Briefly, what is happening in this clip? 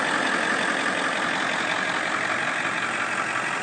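Ford 7.3-litre Powerstroke V8 turbo diesel idling steadily.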